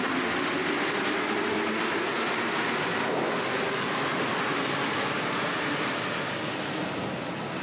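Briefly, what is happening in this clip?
Paris Métro MP73 rubber-tyred trains running through a station: steady rolling noise with a motor whine that rises and falls in pitch.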